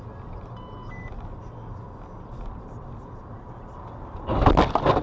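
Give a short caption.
Steady road and engine noise heard from inside a moving car.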